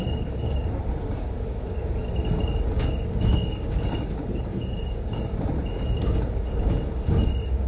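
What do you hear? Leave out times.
Double-decker bus heard from on board: engine and road rumble as the bus slows.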